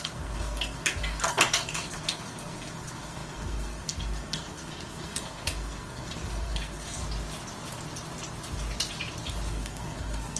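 French toast frying in a skillet on an electric coil burner: a light sizzle with scattered small crackles and pops, a slightly louder cluster about one and a half seconds in.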